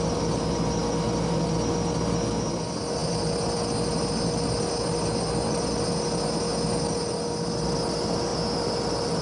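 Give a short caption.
CNC router spindle running with a steady high-pitched whine while a thin end mill cuts through a plastic pickguard sheet, over a constant hiss of cutting.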